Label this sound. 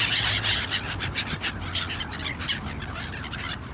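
gull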